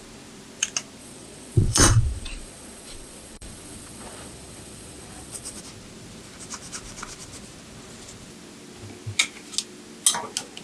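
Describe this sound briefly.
Hand sanding.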